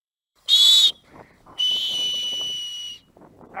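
Dog-training whistle blown as commands to a gundog: a short loud blast a little under a second in, then a longer steady blast of over a second. Faint rustling comes between the blasts.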